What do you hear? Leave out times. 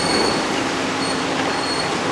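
Steady rumble of street and site machinery noise.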